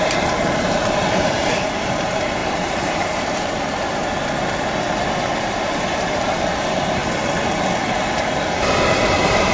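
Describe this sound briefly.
Portable gas camp stove burners running with a steady roar, with meat sizzling in a frying pan.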